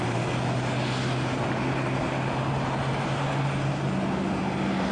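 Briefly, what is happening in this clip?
Jet aircraft noise on an airport apron: a steady rush of engine noise with a low hum underneath.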